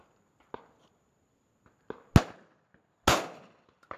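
Two shotgun shots about a second apart, sharp and loud, the second trailing off in a longer echo.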